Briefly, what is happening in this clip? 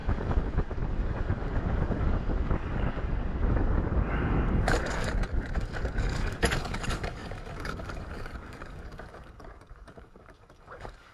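Paramotor trike landing.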